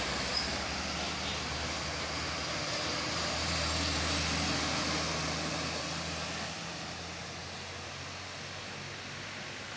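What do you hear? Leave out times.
Heavy trucks driving past close by one after another, including a fuel tanker truck and a cargo truck.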